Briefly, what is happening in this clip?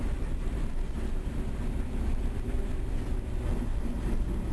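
Diesel engine of a Nissan Diesel U31RCN city bus running under way, heard from inside the cabin: a loud, steady rumble whose engine note rises and falls several times as the bus drives.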